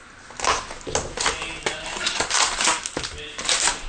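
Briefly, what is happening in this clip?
Plastic and foil wrappers crinkling and tearing as a hobby box of hockey trading cards and its packs are opened by hand, in irregular crackles and rustles.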